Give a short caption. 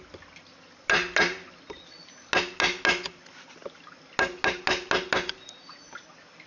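A knife chopping a notch into a green bamboo pole. Quieter scraping and a few taps come first.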